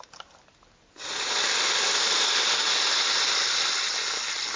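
Beef broth poured into the hot inner pot of a Ninja Foodi pressure cooker just used for searing, hissing and sizzling as it hits the browned bottom. It starts suddenly about a second in, is loudest soon after, then slowly dies down.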